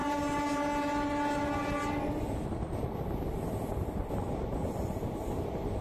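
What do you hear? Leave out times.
Indian Railways train running with continuous rumbling rail noise.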